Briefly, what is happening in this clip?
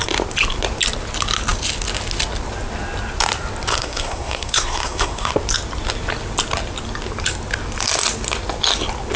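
A person chewing crispy roast pork crackling: irregular sharp crunches from bites and chewing.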